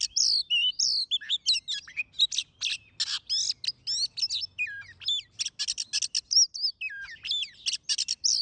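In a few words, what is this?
magpie-robin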